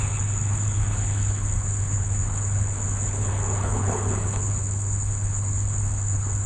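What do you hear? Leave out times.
Insects, crickets or the like, droning in one steady high-pitched tone, over a steady low hum.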